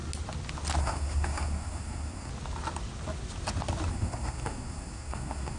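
Swallows moving in a nest of young and adult birds: faint scattered clicks and rustles with a sharp click about a third of a second in, over a low hum.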